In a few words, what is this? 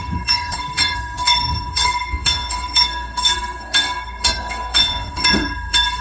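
freight train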